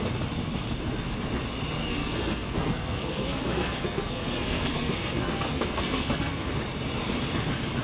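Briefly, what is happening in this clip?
Long container freight train passing at speed: the wagons' wheels rumble and clatter over the rail joints in a steady, repeating beat.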